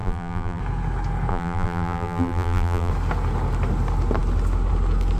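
Ford Shelby Mustang GT350R's flat-plane-crank V8 running at idle just after being started, a steady low engine note that grows slowly louder.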